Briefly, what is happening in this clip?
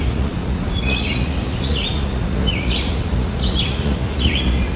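Birds chirping.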